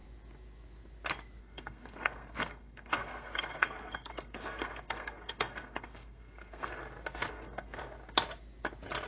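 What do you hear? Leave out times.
Small metal parts of a chainsaw's clutch side being handled and worked loose on a bench: scattered clicks, clinks and light rattles.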